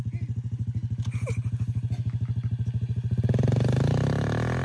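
A small Honda mini dirt bike's single-cylinder engine idling with an even, rapid pulse. About three and a half seconds in, it gives way to a louder, continuous drone whose pitch slowly rises.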